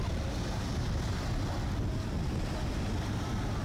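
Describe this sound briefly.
Wind buffeting the phone's microphone with a steady low rumble, over the even wash of small waves breaking on a shingle beach.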